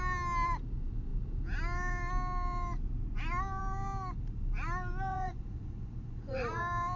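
Distressed domestic cat meowing five times in a row, long drawn-out calls a second or so apart, over a steady low rumble of car road noise.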